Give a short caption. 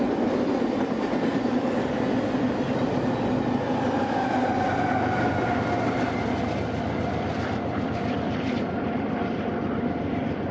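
Double-stack container train's loaded well cars rolling past close by: steady wheel-on-rail rumble and rattle.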